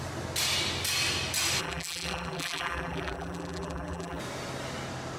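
Double-wire automatic chain link fence machine running: a steady motor hum with five loud metallic clacks, about two a second, as its mechanism weaves the wire. The clacks stop partway through and the hum drops lower.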